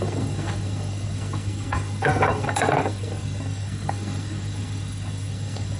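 Oyster knife clicking and scraping against an oyster shell as it is pried open: a quick cluster of clinks about two to three seconds in, over a steady low hum.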